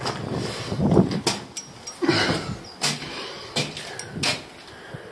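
Footsteps in wellington boots scuffing over a rubble-strewn concrete floor, with irregular scrapes and a few sharp knocks, inside a narrow concrete bunker passage.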